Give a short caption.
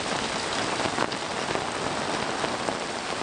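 Heavy downpour: a steady, dense hiss of pouring rain hitting the ground, trucks and awning, with a few sharper single drop impacts standing out.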